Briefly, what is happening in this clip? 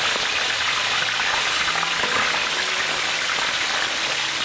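Whole fish dropped into hot oil in a wok.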